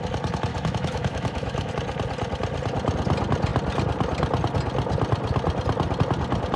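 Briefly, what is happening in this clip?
Vintage stationary engine running, its firing a rapid, steady beat.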